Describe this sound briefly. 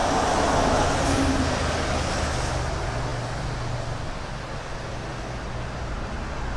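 Road traffic on a city street with wind buffeting the microphone.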